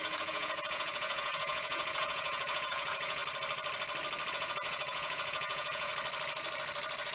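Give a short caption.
Small single-cylinder double-acting model engine running fast, a rapid stream of exhaust beats with hiss and the clatter of its gearing.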